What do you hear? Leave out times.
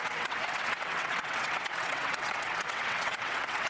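Applause from a chamber of parliamentarians: many people clapping together in a steady, sustained round.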